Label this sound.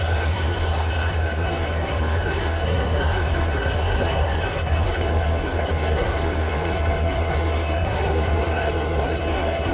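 freight train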